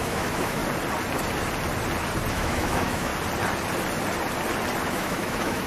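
Steady rain falling, a dense, even wash of drops with no thunder.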